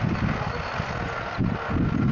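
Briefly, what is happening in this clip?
Truck-mounted hydraulic crane's engine and hydraulics running with steady tones, heard in short cut-together stretches that change abruptly several times, with wind buffeting the microphone.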